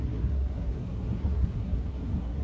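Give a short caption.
Subway train running, heard from inside the car: a steady low rumble with a faint whine and a few light clicks.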